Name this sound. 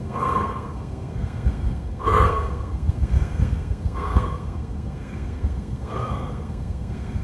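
breathing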